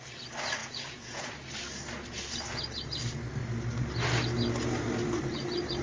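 Birds chirping in quick little runs of high calls, with a few short swishing noises, over a low steady hum that grows louder from about halfway.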